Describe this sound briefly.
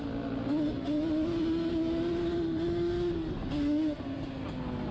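Yamaha Banshee ATV's two-stroke twin engine running under way on a dirt road, its note mostly steady.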